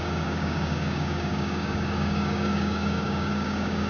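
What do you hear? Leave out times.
Agriunion rice combine harvester running steadily at work.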